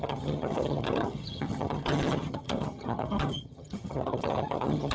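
Scattered metal knocks, clicks and rattles from a steel truck hood being held up and shifted while its hinge bolts are started. The loudest knock comes about two seconds in.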